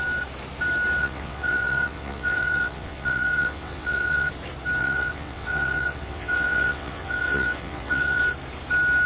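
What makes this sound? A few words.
excavator alarm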